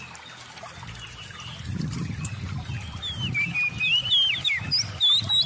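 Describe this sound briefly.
Oriental magpie-robin singing in four bursts of quick, sweeping notes over steadily trickling water.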